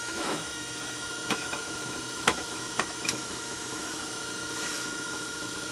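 Wood lathe motor running steadily with a hum and a thin high tone. Several sharp knocks sound between about a half and three and a half seconds in as the lathe's metal tool rest is shifted into position.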